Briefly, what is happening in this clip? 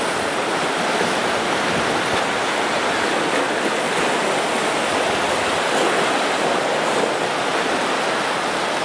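Sea waves breaking on a flat rocky shore, with seawater washing and foaming through a channel in the rock shelf: a steady rushing surf that swells slightly now and then.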